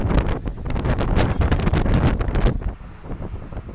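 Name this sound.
wind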